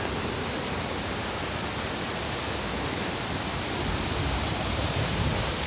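Steady rush of water from a rocky stream and waterfall, an even hiss with no pauses. A deeper low rumble grows over the last two seconds.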